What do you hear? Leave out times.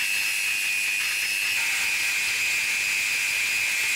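Handheld electric rotary tool running at high speed with a small abrasive bit grinding and polishing a metal lighter tube: a steady high-pitched whine with hiss, its pitch stepping slightly a few times.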